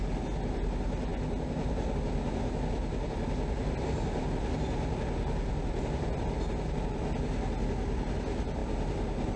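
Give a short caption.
Chicago CTA Orange Line rapid-transit train running along the track, heard from inside the car: a steady, low rumble of wheels on rail.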